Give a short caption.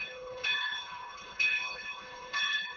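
Steam locomotive whistle sounding a grade-crossing signal.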